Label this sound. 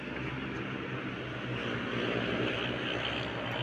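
engine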